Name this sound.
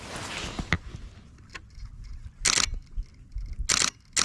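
camera shutter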